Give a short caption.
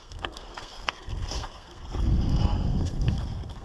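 Wind buffeting a GoPro's microphone as a Scott Scale 960 hardtail mountain bike is ridden along dirt forest singletrack, mixed with tyre noise and clicks and rattles from the bike over bumps.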